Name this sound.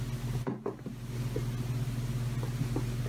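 cat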